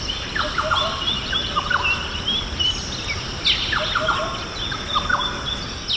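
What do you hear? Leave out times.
Forest ambience: assorted birds chirping and calling, with several rapid trills, over a steady high insect drone.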